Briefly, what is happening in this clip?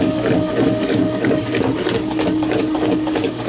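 Stepper motor driving the worm gear of a 3D-printed slew drive.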